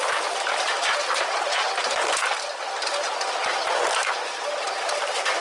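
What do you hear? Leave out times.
Bowling alley clatter.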